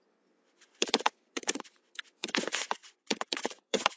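Computer keyboard keys clicking in quick bursts of keystrokes as a word is typed, starting about a second in.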